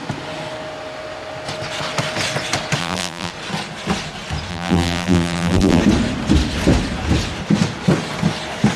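Boston Dynamics four-legged robot's feet knocking on wooden stairs and floor as it walks, a few hard knocks a second that grow louder from about halfway, over a faint mechanical hum at the start.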